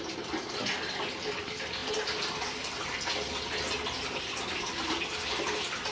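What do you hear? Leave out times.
Kitchen tap running steadily, the stream splashing into a plastic container in the sink.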